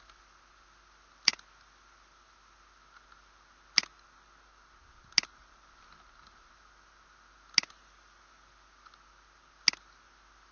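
Computer mouse clicked six times, single sharp clicks spaced irregularly a second or two apart.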